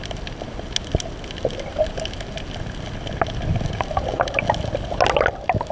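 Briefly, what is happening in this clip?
Underwater sound picked up through a GoPro's waterproof housing.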